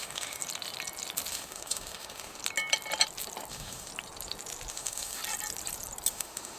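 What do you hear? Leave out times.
Sausage fat sizzling and crackling in a hot frying pan over a small wood fire.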